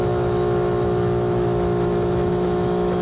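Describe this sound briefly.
Suzuki Address V50 scooter's 50cc single-cylinder engine, breathing through a BEAMS exhaust with the baffle removed, revving up loudly as it pulls away.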